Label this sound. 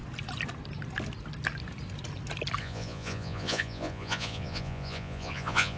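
vegetable washing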